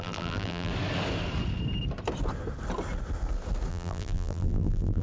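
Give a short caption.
Pickup truck driving slowly over grassy pasture: the engine runs steadily, with tyre noise over the grass.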